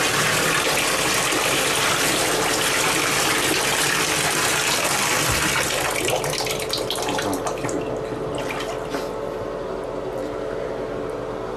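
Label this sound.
running water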